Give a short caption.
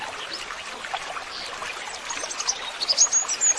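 Small birds chirping and trilling over the steady rush of a stream.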